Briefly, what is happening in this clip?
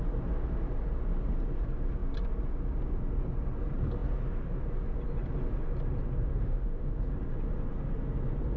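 Suzuki Alto cruising at a steady highway speed: an even engine drone and tyre-on-road noise heard from inside the cabin.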